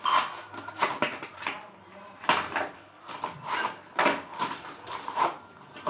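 Small cardboard cartons of cream being handled and set down one after another on a hard surface, with packaging rustle: a string of about a dozen irregular taps and knocks.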